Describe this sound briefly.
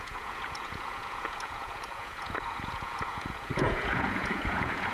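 Underwater sound picked up by a submerged camera.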